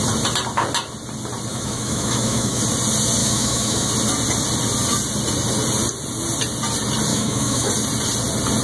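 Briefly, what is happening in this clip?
Shrimp and steak sizzling steadily on a hot teppanyaki griddle.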